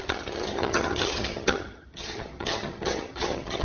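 Ratcheting wrenches clicking as the nut is worked off the rear-spar wing-attach bolt, in quick runs of clicks with a short pause about halfway.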